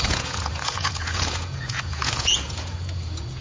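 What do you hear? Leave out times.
Caged lovebirds giving three short, shrill chirps.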